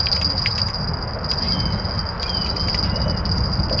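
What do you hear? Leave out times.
Outdoor ambience: insects trilling in a steady high-pitched drone over a low rumble, with a few faint clicks and short chirps.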